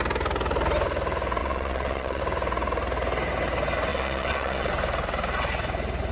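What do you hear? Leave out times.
Helicopter running, its rotor blades chopping in a fast, steady rhythm over the engine noise.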